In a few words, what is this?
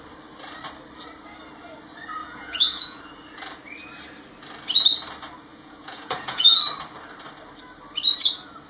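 finch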